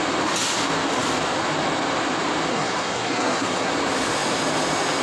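Steady loud whir of cooling fans and machinery in an equipment room, with a faint low hum underneath. There is a brief sharp hiss-like burst a little under half a second in.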